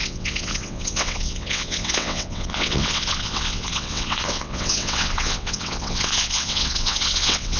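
Plastic courier mailer bag crinkling and crackling as fingers pick at and pull on its sealed edge to open it.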